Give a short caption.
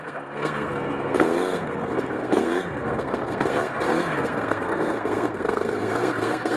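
Yamaha Blaster ATV's two-stroke single-cylinder engine running as it is ridden, its pitch rising and falling with the throttle.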